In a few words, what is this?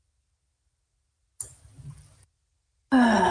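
sigh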